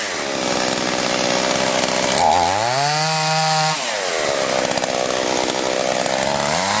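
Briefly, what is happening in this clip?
Two-stroke chainsaw cutting into ice.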